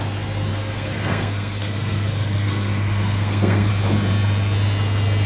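A running machine's motor gives a steady, even low hum.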